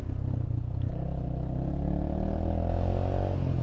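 TVS Apache 160 2V single-cylinder engine running through an Akrapovic full-system aftermarket exhaust with its dB killer fitted, which keeps it close to stock loudness. The bike is ridden with the revs rising slowly, then the throttle eases off about three and a half seconds in.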